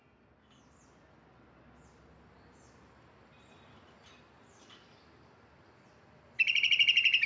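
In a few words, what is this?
bulbul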